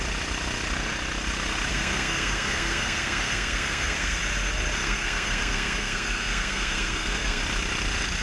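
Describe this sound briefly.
Onboard sound of a 390cc single-cylinder four-stroke rental kart engine running hard at racing speed.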